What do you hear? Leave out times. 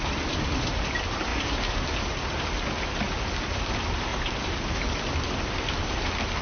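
Steady rain pattering.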